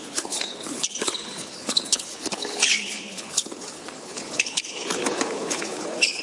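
Tennis rally on a hard court: a serve, then sharp racket strikes and ball bounces trading back and forth, with brief high-pitched shoe squeaks, over a hushed crowd.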